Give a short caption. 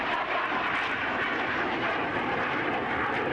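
F-16 fighter jet flying a display, its single jet engine making loud, steady jet noise.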